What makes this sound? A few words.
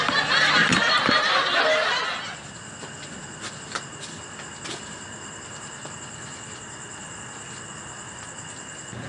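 laughter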